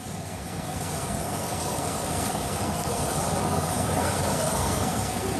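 Steady rushing kitchen noise that grows louder about half a second in.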